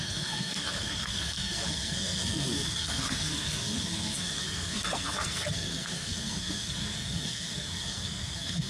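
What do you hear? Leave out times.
Water trickling and stirring in a shallow pool where macaques wade and swim, with a few brief sharp sounds.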